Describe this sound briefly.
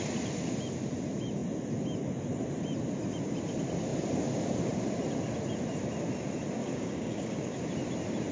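Ocean surf breaking and washing up a sandy beach: a steady rumble of waves.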